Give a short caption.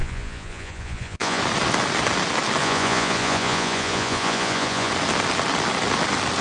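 Heavy rain falling on a wide pool of water: a dense, steady hiss.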